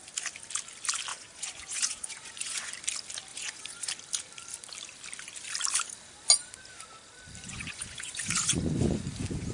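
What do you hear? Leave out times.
Hands washing gongura leaves in a pot of water: small splashes, with water trickling and dripping off the lifted handfuls.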